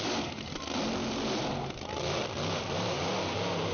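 Nitro funny car's supercharged V8 at full throttle down the drag strip: a loud, harsh, steady blast of engine noise with a couple of brief dips.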